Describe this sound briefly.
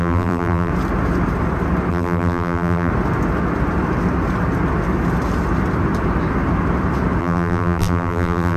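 Steady cabin noise of an Airbus A321neo in cruise flight: an unchanging rush of airflow and engine drone with a steady low hum underneath.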